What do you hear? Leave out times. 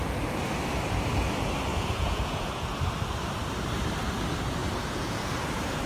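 Ocean surf breaking over lava rocks and washing up a sand beach, a steady hiss of water. Wind buffets the microphone in uneven low gusts.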